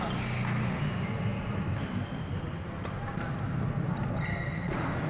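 Badminton rackets striking a shuttlecock in a doubles rally: several sharp cracks at irregular spacing, one to two seconds apart, over the background noise of a busy sports hall.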